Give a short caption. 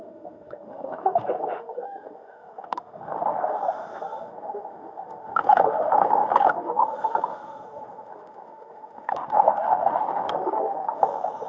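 Scuba diver's regulator breathing heard underwater.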